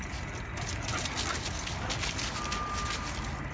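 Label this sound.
leaves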